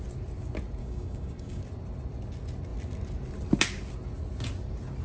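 A plastic seasoning shaker being handled over a mixing bowl: a few small clicks, the sharpest about three and a half seconds in, over a low steady room hum.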